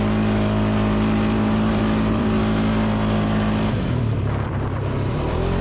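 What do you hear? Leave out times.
Polaris Sportsman 570's 567cc single-cylinder four-stroke DOHC engine revving up and down again and again as the throttle is worked, holding a steady pitch between each rise and drop.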